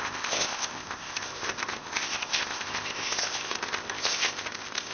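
Rain falling on an open umbrella overhead: a dense, irregular ticking of drops on the fabric.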